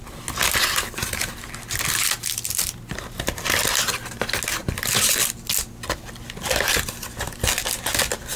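Foil-wrapped trading card packs crinkling and small cardboard pack boxes rustling as the packs are slid out and handled, in irregular bursts.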